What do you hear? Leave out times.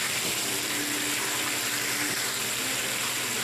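Whole fish frying in hot oil in a skillet, a steady sizzle.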